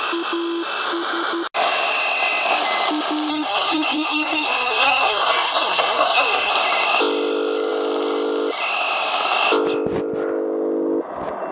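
Shortwave receiver hiss with a keyed signal switching on and off. First come short high and low beeps, then after a break longer blocks of several low tones sounding together. It sounds Morse-like, but it is not ordinary Morse. A few low knocks near the end.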